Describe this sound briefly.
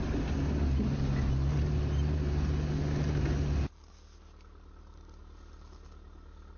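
All-terrain vehicle's engine running steadily while driving, heard inside the cab as a loud low drone.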